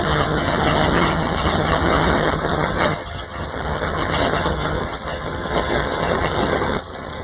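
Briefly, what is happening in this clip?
Steam-powered threshing machine running steadily as bundles of oats are pitched into its feeder, a continuous mechanical din that dips briefly a few times.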